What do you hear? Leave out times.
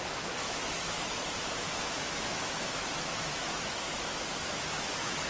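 Mountain creek water rushing over granite boulders in a small whitewater cascade into a pool: a loud, steady, even rush.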